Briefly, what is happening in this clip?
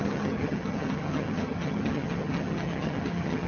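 350-watt electric cassava slicing machine running with a steady hum while a cassava root is pushed into its feed chute against the spinning blade, with fast light ticking from the cutting.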